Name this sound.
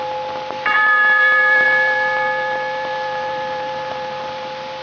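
bell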